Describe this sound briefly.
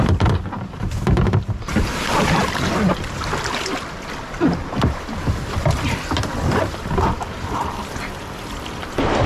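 Scattered knocks and bumps of a kayak being handled at the water's edge.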